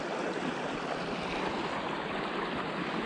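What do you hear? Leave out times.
Creek water flowing steadily: a constant, even rush of running water.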